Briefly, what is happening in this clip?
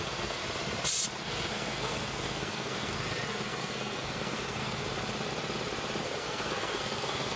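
Air2G2 air-injection turf aerator's petrol engine running steadily, driving its air compressor, with about ten short, sharp blasts of compressed air at irregular intervals as the probes release air into the turf.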